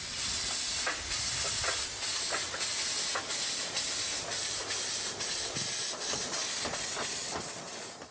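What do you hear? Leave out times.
Homemade miniature electric locomotive running along wire rails: a steady hiss from its small motor, with irregular clicks from the wheels on the track.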